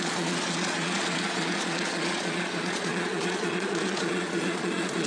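Lionel LionChief Polar Express toy steam train and passenger cars running around the track: a steady motor hum with a rapid, even rattle and scattered sharp ticks of the wheels on the rails.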